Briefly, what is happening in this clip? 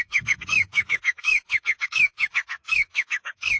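Male grey francolin calling: one short note.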